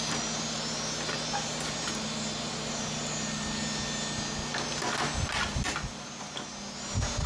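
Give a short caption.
Large CPU cooling fans on a dual-Xeon workstation motherboard run at full speed with a steady whir and a low hum.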